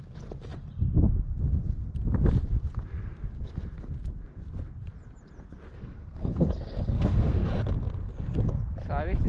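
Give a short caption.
Footsteps climbing through long grass up a steep slope, uneven steps and rustling, with heavy low rumbling of wind buffeting the microphone.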